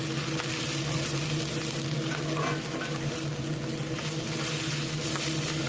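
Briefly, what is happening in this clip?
Flat rice noodles sizzling in hot oil in a non-stick pan as a spatula stirs and spreads them among greens and egg, with a few sharp spatula clicks against the pan.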